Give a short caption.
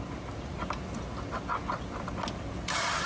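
Power drill turning a 51 mm hole saw through a golf cart's plastic dash panel: two short bursts of drilling.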